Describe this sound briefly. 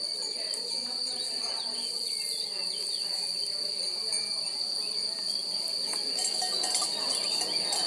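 Fade-in intro of the track: a steady high tone, with a fainter overtone above it, held over a busy, shifting background that swells slowly louder.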